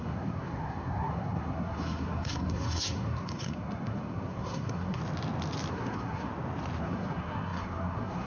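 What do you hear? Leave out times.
Footsteps of a person walking over grass and earth.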